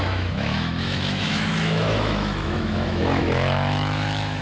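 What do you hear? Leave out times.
ATV engines revving hard, the pitch climbing and dropping over and over as quads ride past one after another.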